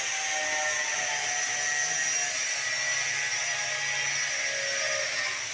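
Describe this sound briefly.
Handheld angle grinder grinding metal clamped in a vise, its disc throwing sparks: a loud, steady high-pitched whine over a harsh grinding noise.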